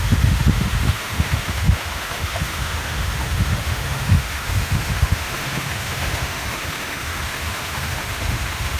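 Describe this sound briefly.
Small garden pond waterfall splashing steadily into the pond, an even rushing hiss of falling water, with a few brief low rumbles mixed in.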